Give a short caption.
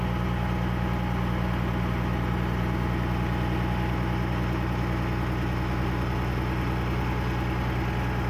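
1988 Freightliner FLC120 tandem-axle dump truck's diesel engine running steadily at raised speed.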